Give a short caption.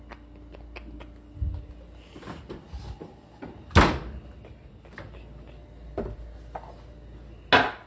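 Kitchen clatter as cookware is handled.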